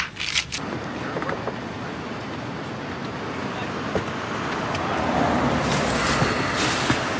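A few brief clicks at the very start, then the steady rush of street traffic at night, heard from inside a parked car with its door open, swelling as a vehicle passes by a few seconds in.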